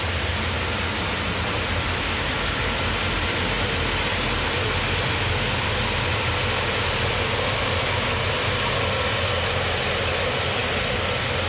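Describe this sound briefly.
Steady rush of river water pouring over a weir and churning out of the Archimedes screw turbines of a hydro-electric scheme, with a low rumble underneath.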